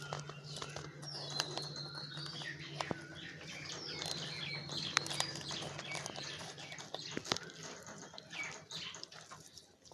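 Small birds chirping in short repeated calls, with a few sharp clicks and a low steady hum that fades out after about seven seconds.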